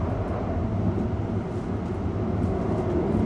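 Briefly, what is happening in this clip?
Running noise inside a Keikyu 600 series electric train car with Mitsubishi GTO-VVVF traction equipment.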